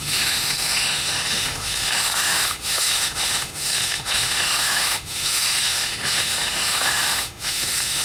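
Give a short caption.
Hand float and edging trowel scraping over wet concrete in a fresh sidewalk slab.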